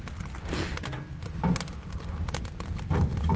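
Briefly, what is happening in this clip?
Split firewood being loaded into a Kni-co Alaskan sheet-steel woodstove: irregular knocks and clatters of logs against each other and the firebox.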